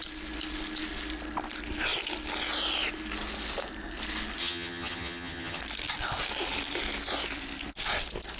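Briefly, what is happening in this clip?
Close-up eating sounds: biting, tearing and chewing braised pork on the bone, with irregular wet, sticky smacks and crunches. Plastic gloves crinkle as the hands pull the meat apart.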